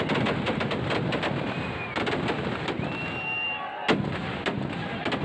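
Firecrackers packed inside a burning Ravan effigy going off in a rapid, irregular string of sharp bangs and crackles over a constant fizzing, with one especially loud bang about three and a half seconds in. A brief high whistle sounds near the middle.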